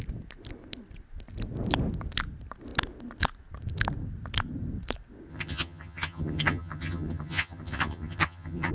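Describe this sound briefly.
Wet ASMR mouth sounds close to the microphone: many quick tongue and lip clicks and smacks over uneven, muffled low swells.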